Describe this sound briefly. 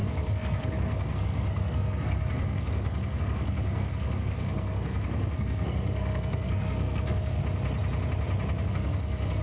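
Diesel engine of a wooden abra water taxi running steadily underway, a loud low drone with a thin steady hum above it.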